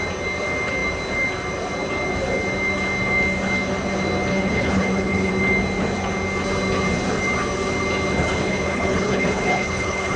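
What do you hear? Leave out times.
Roll-fed label printing machine with UV, laminating and die-cutting units running steadily: a continuous mechanical hum with a steady high-pitched whine over it.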